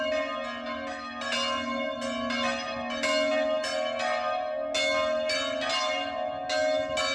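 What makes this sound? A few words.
church bell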